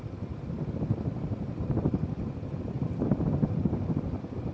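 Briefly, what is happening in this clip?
Evergo 4P-8CLW ceiling fan running, its air buffeting the microphone in a rushing noise.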